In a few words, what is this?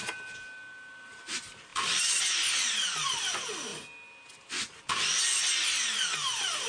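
mitre saw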